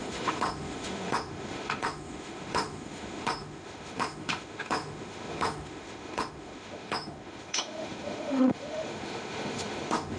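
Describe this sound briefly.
Hammer blows on red-hot steel on a blacksmith's anvil, drawing out the bar.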